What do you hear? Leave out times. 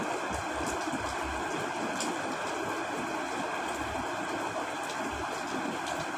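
Steady heavy rain, an even hiss that does not let up.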